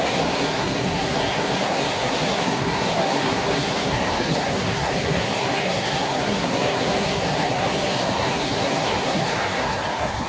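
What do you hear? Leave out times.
An Indian Railways express locomotive's horn sounds two long blasts.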